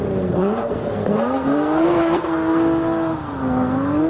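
Competition car's engine accelerating hard, its pitch climbing and dropping back at each gear change, then held high and steady. Near the end it sags briefly and climbs again.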